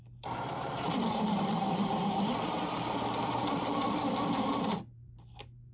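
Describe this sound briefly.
Westcott iPoint Evolution Axis electric pencil sharpener's motor running in bursts.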